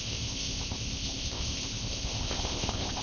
Ln., Zhongzheng Rd., Tamsui Dist. - On the river bank
On the river bank, Acoustic wave water, Cicadas cry, There are boats on the river
Zoom H2n MS+XY